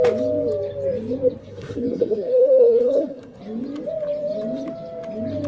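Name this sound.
dove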